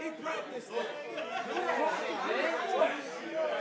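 Several men's voices talking over one another in indistinct chatter, with one voice louder and raised just at the end.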